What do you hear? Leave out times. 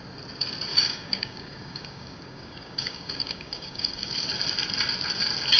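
A knife cutting through a pre-scored bar of dry soap, the small cubes crumbling off with faint, crisp crackling and scraping.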